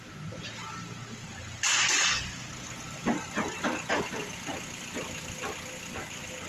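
2007 Suzuki SX4's 2.0-litre four-cylinder engine running at idle as a faint low hum, with one brief loud rushing noise about one and a half seconds in. Footsteps on a concrete floor give a run of light knocks in the second half.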